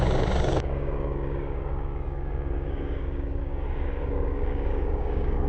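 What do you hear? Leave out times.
Helicopter rotors and turbine engines running steadily, a high turbine whine over a low rotor throb.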